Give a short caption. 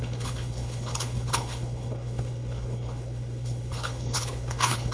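Serrated grapefruit spoon scraping seeds and stringy pulp out of a raw acorn squash half.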